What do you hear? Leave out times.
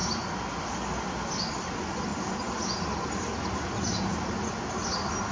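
House sparrows chirping.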